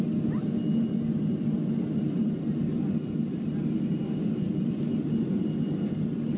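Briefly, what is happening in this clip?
Steady cabin noise of a Boeing 737-500 rolling on the ground: the CFM56 engines give an even low rumble with a faint high whine over it.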